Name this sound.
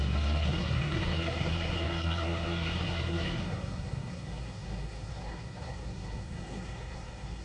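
boat engine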